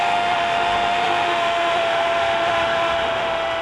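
Stadium crowd roaring after a home goal, with one long, steady, unwavering note held above the roar.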